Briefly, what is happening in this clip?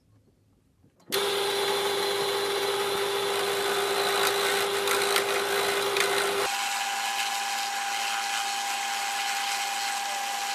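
Wood lathe running while a turning tool cuts a wooden handle blank: a steady motor whine under the rough, scratchy hiss of the tool shaving wood.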